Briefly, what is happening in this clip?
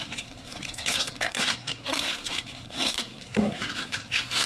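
Collard green leaves being torn off their thick stems by hand.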